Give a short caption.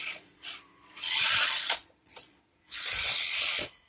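Axial SCX24 micro crawler driving over rocks in short bursts of throttle: a hissy whir from its small motor and gears, with tyres scrabbling on rock, stopping and starting several times.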